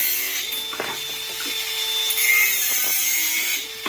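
DeWalt angle grinder with a cutoff disc cutting through copper tubing: a loud, steady grinding hiss over the motor's whine, which fades and comes back twice as the disc bites into the pipe.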